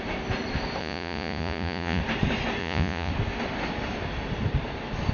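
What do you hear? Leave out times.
Double-deck passenger trains hauled by SBB Re 460 electric locomotives rolling slowly through the station throat. The wheels rumble and click over points and rail joints, with a faint high wheel squeal.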